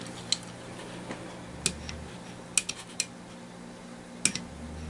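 Light metallic clicks and clinks, about half a dozen at irregular moments, from the steel parts of a Ruger Mark IV pistol's trigger assembly and a small Allen key being handled while the sear adjustment screw gets a final small turn. A faint steady hum lies under them.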